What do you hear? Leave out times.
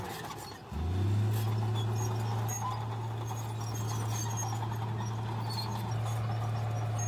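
Komatsu D53P crawler bulldozer's diesel engine running hard at a steady pitch while the blade pushes soil.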